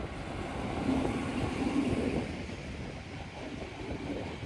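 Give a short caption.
An XPT diesel train passing close by.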